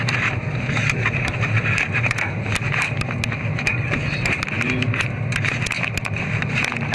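Plastic bag wrapped around the camera rustling and crinkling against the microphone as it is handled, with many sharp irregular crackles over a steady low hum.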